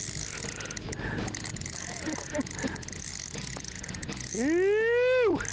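A Johnny Morris Signature Series spinning reel works under the load of a hooked lake trout, giving a steady mechanical whir with ratchet-like clicking. About four and a half seconds in, a person lets out a loud, drawn-out vocal call that rises and then falls in pitch over about a second.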